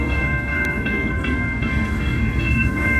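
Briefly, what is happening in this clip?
Level-crossing warning bell ringing steadily as a string of lit passenger and baggage cars of the CP Holiday Train rolls slowly past the crossing, with a low, continuous rumble of the train's wheels on the rails.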